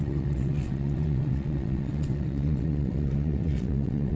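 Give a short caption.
Steady low hum and rumble of an airliner's jet engines heard from inside the cabin as the plane taxis, holding an even level with no spool-up.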